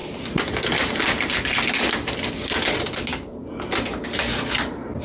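Brown wrapping paper crinkling and tearing as a gift is torn open by hand: quick runs of crackles with a short lull about three and a half seconds in.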